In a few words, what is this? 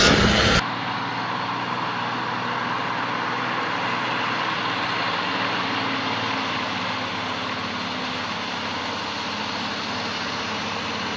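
truck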